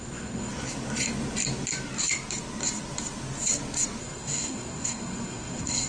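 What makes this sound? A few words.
finger tapping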